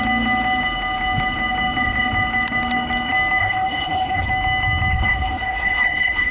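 Railroad crossing warning bell ringing steadily as a held, many-toned metallic ring. A low rumble swells about two-thirds of the way through.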